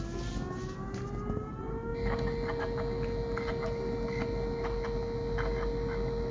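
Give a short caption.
3D-printed mini Whelen Hornet siren model driven by a stepper motor, starting an alert cycle.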